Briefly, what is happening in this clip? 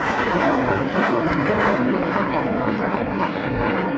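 Avro Vulcan bomber's four Rolls-Royce Olympus turbojets under power on a low flypast.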